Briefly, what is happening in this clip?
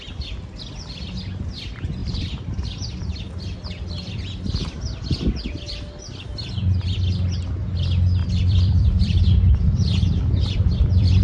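Many small birds chirping and singing without pause.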